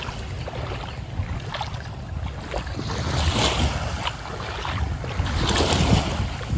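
Small waves washing onto a sandy beach, swelling about three seconds in and again toward the end. Wind buffets the microphone throughout as a low rumble.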